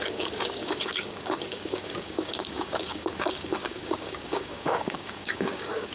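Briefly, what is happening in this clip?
Close-up chewing of rice and chicken eaten by hand, with many short mouth clicks.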